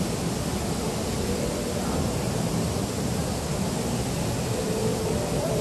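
Steady, even rushing background noise of a large shopping-mall atrium, the ventilation and room noise of the open hall. Faint brief tones come in near the end.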